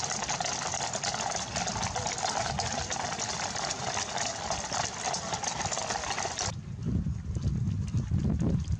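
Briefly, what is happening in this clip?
Many horses' hooves clip-clopping at a walk on a brick-paved road, a dense irregular clatter.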